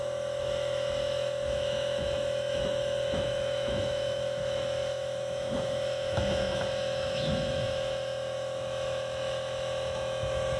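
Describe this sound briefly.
Tesla Model S air-suspension compressor running steadily with a constant electric hum, pumping air into the air springs to lift the car. A few faint knocks are heard along with it.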